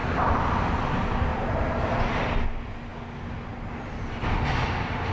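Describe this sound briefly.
Ice rink ambience during ice hockey play: a steady low rumble with a constant hum, and brief swells of scraping noise from the ice.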